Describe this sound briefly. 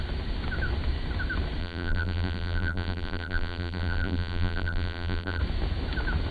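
A small animal calling in a steady, even series of short double chirps, over a constant low rumble and an occasional sharp click.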